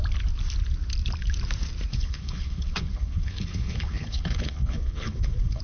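Wind buffeting the microphone as a steady low rumble, with scattered short sharp clicks and small splashes while a hooked fish is played on a pole rod and scooped into a landing net.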